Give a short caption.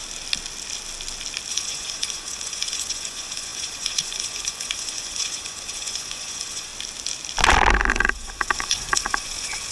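Underwater sound heard through a dive camera's housing: a steady faint hiss.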